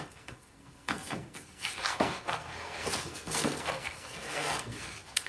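Large paper sheets being shuffled and handled on a table: a string of short rustles and light knocks.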